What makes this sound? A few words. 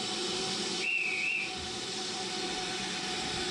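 steam locomotive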